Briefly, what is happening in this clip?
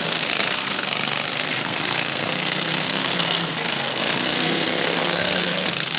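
Several racing ride-on lawn mower engines running hard together. Their pitch rises and falls over and over as the throttles open and close through the race.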